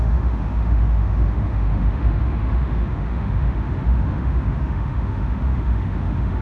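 Steady low rumble with an even hiss of background noise.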